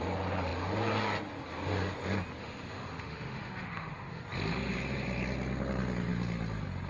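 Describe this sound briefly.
Off-road racing truck's diesel engine revving hard under load, its pitch falling and rising again as the throttle changes.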